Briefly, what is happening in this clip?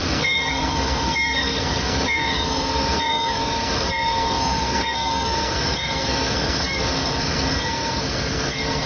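Amtrak GE Genesis P42DC diesel locomotive sounding its Nathan K5LA five-chime horn.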